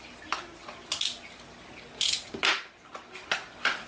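Small plastic-and-card retail packaging being handled and pried open: a run of sharp clicks and crinkles, the loudest a snap about two and a half seconds in.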